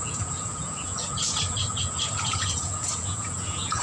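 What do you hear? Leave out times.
Insects calling steadily in a high, even tone, with scattered crackles and snaps of dry bamboo leaves and twigs being stepped on and pushed through.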